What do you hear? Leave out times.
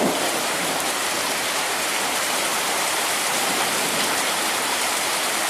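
Heavy rain pouring down on pavement, a steady even hiss.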